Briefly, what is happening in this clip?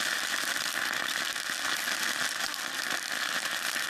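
Water boiling hard in a shallow metal pan over a wood fire: a steady, dense bubbling crackle with many small sharp pops.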